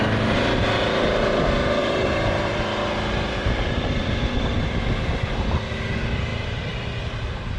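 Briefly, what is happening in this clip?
Toyota Hilux four-wheel-drive ute's engine working under load as it tows a boat trailer through soft beach sand.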